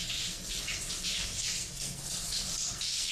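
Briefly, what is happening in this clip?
Rainfall shower head running, water pouring down in a steady hiss and splashing over a person's head and body.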